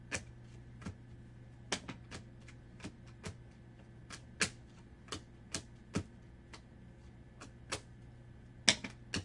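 Glossy Panini Select baseball cards being flicked one at a time off a stack in the hand, each card giving a sharp click, irregularly about one or two a second, over a low steady hum.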